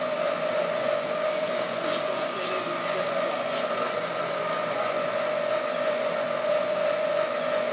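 Horizontal boring mill face-milling a welded steel bolt-on adapter plate flat to take out weld warping, a steady cutting whine with one held mid-pitched tone.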